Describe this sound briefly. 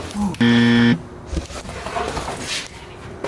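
Rummaging through stacked luggage, bags and a wicker storage box, with scattered knocks and rustles.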